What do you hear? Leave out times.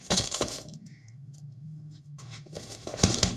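Square metal baking tin knocking and clinking against a ceramic plate as it is turned upside down onto it to demould the set sweet.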